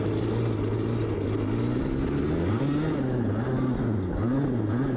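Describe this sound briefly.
Yamaha Blaster's two-stroke single-cylinder engine idling steadily.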